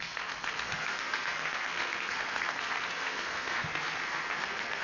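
Audience applauding: dense, steady clapping from a large crowd, breaking out as a formal closing declaration ends.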